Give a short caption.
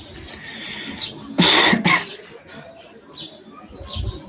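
A small bird chirps repeatedly.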